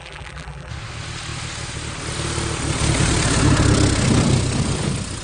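Mooney M20 single-engine propeller plane passing low by the camera as it comes in to land. The engine and propeller grow louder to a peak about three and a half seconds in, then fade as it goes by.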